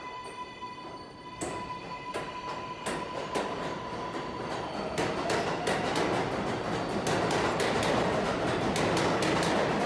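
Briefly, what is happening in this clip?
R188 subway train pulling out of the station.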